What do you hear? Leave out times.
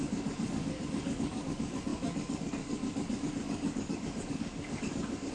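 Passenger train running at speed, heard from on board: the steady, loud running noise of the coach's wheels on the rails.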